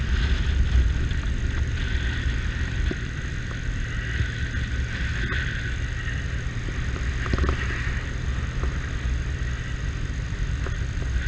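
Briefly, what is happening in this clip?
Motorcycle engine running while riding on the road, a steady low rumble with a hiss that swells and fades.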